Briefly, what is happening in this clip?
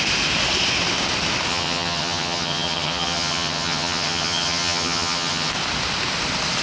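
Street traffic in the rain: a steady hiss of rain and tyres on wet cobblestones.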